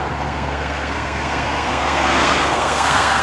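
A vehicle passing by: a rushing noise that swells to a peak about two and a half seconds in and then fades, over a steady low rumble.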